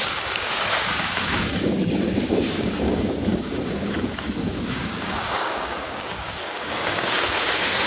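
Skis hissing and scraping over packed snow, with wind rushing on the microphone, a noisy wash that swells and fades. It is loudest near the start and again from about seven and a half seconds in.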